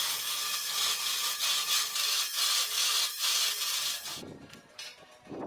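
A homemade electric-motor saw's spinning disc cutting through square steel tube: a steady, harsh, pulsing grinding that stops a little before the end.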